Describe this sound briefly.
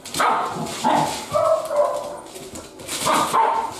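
Two huskies, an adult and a puppy, play-fighting.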